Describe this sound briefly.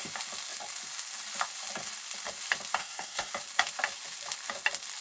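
Fried rice sizzling in a stainless steel pot on a portable gas stove.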